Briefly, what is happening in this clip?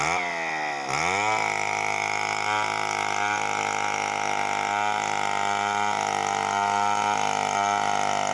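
Large two-stroke chainsaw ripping lengthwise through a coconut log, running steadily under load.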